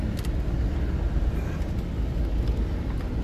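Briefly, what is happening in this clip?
Pickup truck driving slowly over a rough dirt track, heard from inside the cab: a steady low engine-and-road rumble with a few light knocks and rattles as it goes over bumps.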